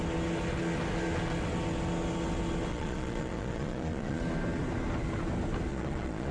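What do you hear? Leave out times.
Outboard motor of a small boat running at speed, with water rushing past the hull.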